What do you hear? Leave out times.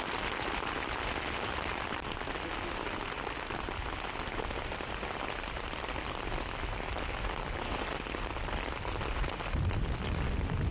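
Heavy rain falling steadily, a dense hiss of many fine drop hits.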